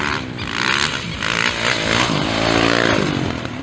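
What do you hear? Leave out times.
Motocross bike engines revving hard and passing on a dirt track, the pitch climbing and dropping with the throttle.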